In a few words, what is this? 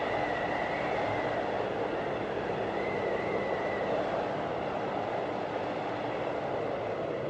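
wind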